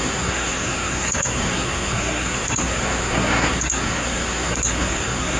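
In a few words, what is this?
computer mouse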